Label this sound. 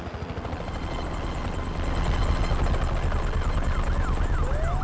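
police siren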